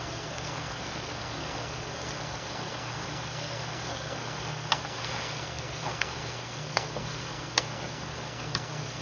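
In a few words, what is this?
frying pan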